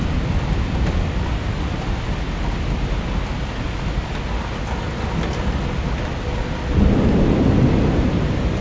poznan, windy hill district, apartment - storm
11 May 2012, 21:57